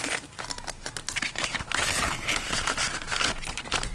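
Paper banknotes rustling and crinkling as hands handle a stack of bills and tuck them into a cash binder's plastic envelope pocket: an irregular run of soft papery ticks and rustles.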